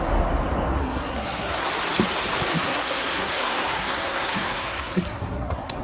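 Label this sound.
stream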